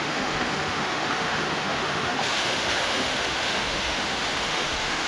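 Hot-spring waterfall pouring over mineral-crusted rock: a steady rush of falling water. About halfway through it turns brighter and hissier.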